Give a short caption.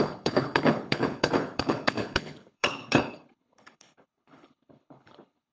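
A wrench working a bolt loose on an aluminium Honda power steering pump housing.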